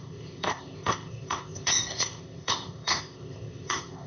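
Metal spoon clinking against the side of a glass bowl while stirring dry gram flour and spices, about nine irregular clinks, the stirring itself barely heard between them.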